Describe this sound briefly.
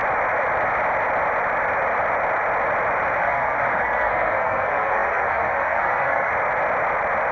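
Steady hiss and rush from a mini flying wing's onboard FPV camera microphone, carried over the analog video link, with no clear motor tone standing out.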